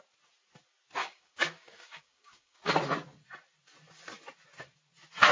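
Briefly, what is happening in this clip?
Hollow split bamboo pieces knocking and clattering together as they are handled: a few separate knocks with a short hollow ring.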